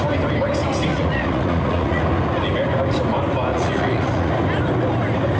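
A pack of USRA Modified dirt-track race cars racing around the oval, their V8 engines making a steady drone, with spectators talking nearby over it.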